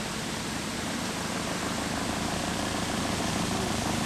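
Small outboard motor running steadily, pushing a little fibreglass cruiser along, its drone growing slightly louder.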